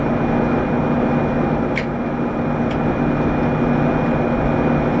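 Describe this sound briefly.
Mitsubishi Fuso PDG-AA273KAN city bus heard from inside the cabin.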